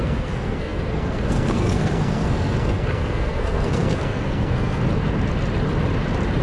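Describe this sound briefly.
Steady wind and road noise from riding an electric cargo bike over wet asphalt. It is picked up by a GoPro microphone muffled under a foam Windslayer wind cover, so it comes through mostly as a low rumble.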